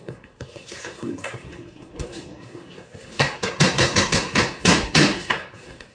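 Kitchenware clattering: a quick run of sharp clinks and knocks starting about three and a half seconds in and lasting about two seconds, with a few scattered knocks before it.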